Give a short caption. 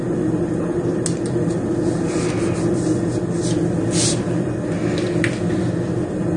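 Steady low mechanical hum of a running fan or appliance, with a few light clicks and a soft rustle from stickers and paper being handled on the planner page.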